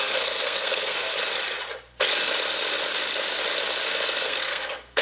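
Small electric food chopper running, grinding Flamin' Hot Cheetos into fine crumbs. It is run in pulses, cutting out briefly about two seconds in and again about five seconds in, then starting again each time.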